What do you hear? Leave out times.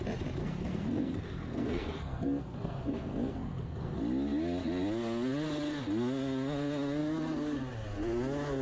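Dirt bike engine running hard while being ridden, a dense, busy engine sound.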